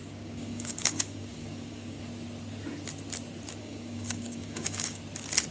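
GAN 356 Air M stickerless speed cube being turned by hand: irregular plastic clicks as its layers are twisted and snap into place, the loudest a little over five and a half seconds in.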